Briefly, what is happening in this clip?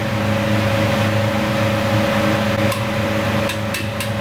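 Metal ladle and spatula clanking and scraping against a steel wok as fried rice is stir-fried, over the steady hum of the wok range.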